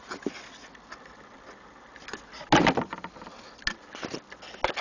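Irregular metal clicks and clatter as parts of an antique Willcox & Gibbs chain-stitch sewing machine are handled, with the loudest clatter about halfway through and a few sharp clicks toward the end.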